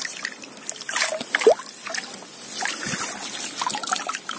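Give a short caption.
Water trickling and splashing off a wire-mesh fishing keepnet as it is hauled out of the lake, with many scattered short splashes and clicks.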